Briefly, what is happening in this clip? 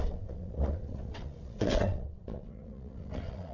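Repeated knocks, bumps and clatter of a portable DeWalt table saw being lifted, shifted and set down on a wooden bench.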